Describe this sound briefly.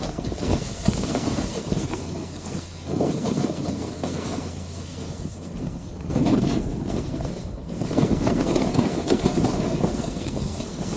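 Wind buffeting the camera microphone while a Gnu Headspace snowboard slides over snow.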